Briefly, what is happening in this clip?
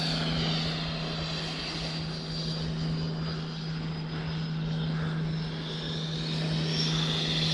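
Electric ducted-fan model Viper Jet, powered by a Wemotec fan unit, making two fly-bys.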